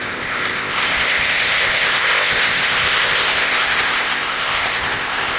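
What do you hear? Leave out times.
Postwar Lionel O gauge train with Pullmore motors running on three-rail track.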